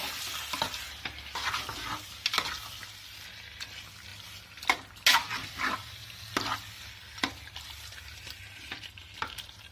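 A ladle stirring chicken pieces in masala in an aluminium pot, with irregular scrapes and knocks against the pot over a low sizzle. The loudest strokes come a little past halfway.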